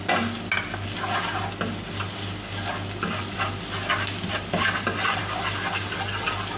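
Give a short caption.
Minced ginger and garlic sizzling in hot oil in a nonstick frying pan, stirred with a spatula that scrapes and clicks against the pan several times.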